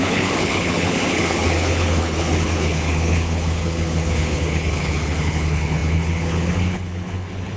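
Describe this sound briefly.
Heavy diesel engines of Cat 740 articulated dump trucks running as the loaded trucks drive over rough dirt.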